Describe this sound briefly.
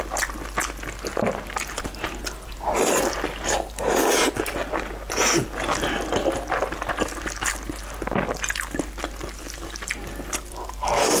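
Close-miked eating sounds: wet chewing and mouth clicks as someone eats saucy noodles and cabbage with chopsticks.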